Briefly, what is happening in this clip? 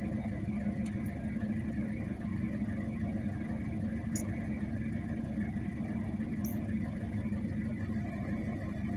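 Steady low rumble of a motor vehicle engine running, even in level throughout, with a few faint ticks.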